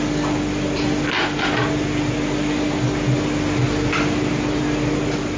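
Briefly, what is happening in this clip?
A few light knocks and clicks of kitchen containers and utensils being handled, over a steady low hum.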